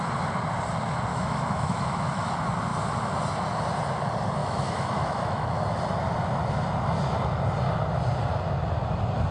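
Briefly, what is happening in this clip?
Boeing 747-400 freighter's four jet engines at takeoff thrust during the takeoff roll.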